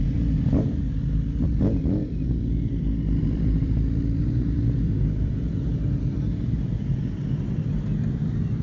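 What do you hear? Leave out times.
Several motorcycles riding past at low speed, their engines running in a steady low drone.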